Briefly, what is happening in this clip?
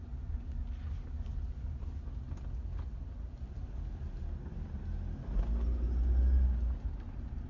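Low, steady rumble of a car moving slowly, heard from inside the cabin, with a few scattered faint clicks.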